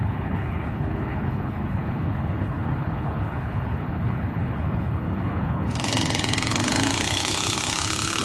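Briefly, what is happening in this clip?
Low, steady rumble of a hill-climb motorcycle engine running.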